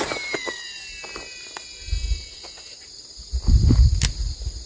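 A fishing rod swished through a cast, then the spool of a baitcasting reel whining as line pays out, its pitch falling as the spool slows over about three seconds. Insects chirp steadily throughout, with a sharp click a little after four seconds.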